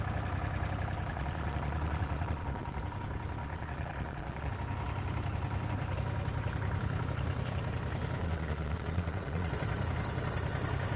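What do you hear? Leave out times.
Auxiliary diesel engine on a feed-tanker truck running steadily at a fast speed.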